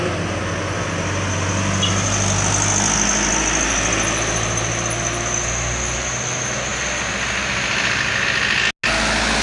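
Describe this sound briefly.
Trucks passing close at speed one after another, their diesel engines running loud over steady tyre and road noise.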